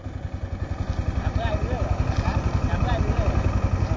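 Longtail boat's Briggs & Stratton I/C 13.5 single-cylinder engine running under way with a rapid, even low firing beat, growing louder over the first two seconds or so.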